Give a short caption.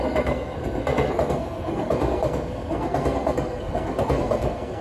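A JR electric commuter train pulls out of the platform, its motors rising in pitch and getting louder as it gathers speed.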